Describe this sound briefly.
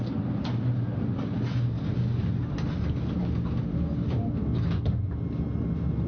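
Elevator car in motion.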